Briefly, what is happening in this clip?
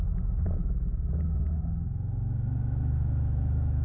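ATV engine running while plowing snow, its pitch rising and falling with the throttle, with scattered clatter.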